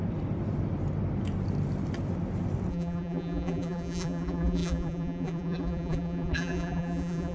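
Small clicks and crunching of someone eating and handling raw vegetables at a table, then a metal spoon clinks once sharply against a ceramic plate, briefly ringing, about six seconds in. A steady low hum runs underneath.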